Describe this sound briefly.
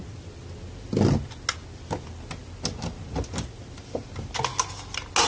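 Irregular light clicks and knocks of something being handled.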